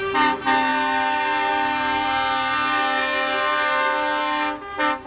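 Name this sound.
air horn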